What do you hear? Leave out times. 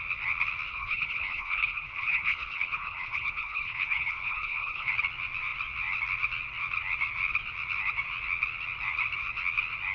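Dense chorus of many Pacific tree frogs calling over one another without a break.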